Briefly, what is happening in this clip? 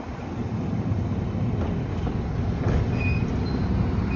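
Rear-loading garbage truck's engine running steadily while its hydraulic cart tipper lifts and dumps a wheeled trash cart.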